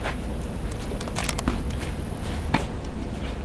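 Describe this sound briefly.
Tennis balls being hit and bouncing on a clay court.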